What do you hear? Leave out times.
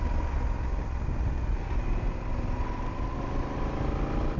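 Motorcycle engine running while riding.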